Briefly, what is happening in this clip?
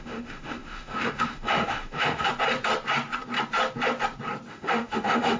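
Wooden scratch stylus scraping the black coating off a scratch-art card in rapid short back-and-forth strokes.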